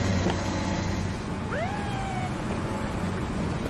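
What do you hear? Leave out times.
Road traffic noise: a steady rumble of passing vehicles.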